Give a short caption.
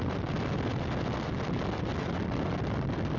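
Steady, loud wind rush on the microphone of a motorcycle cruising at motorway speed, with a low rumble of road and engine underneath.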